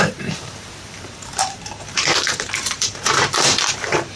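Crunchy sweet and salty popcorn being chewed, in a few short irregular crackling crunches with quiet gaps between, mixed with rustling of the crisp packet.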